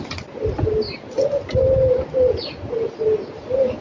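A bird cooing: a run of about eight low, held coos, one longer in the middle, starting just under a second in. Faint high chirps from small birds and a few soft clicks sit behind it.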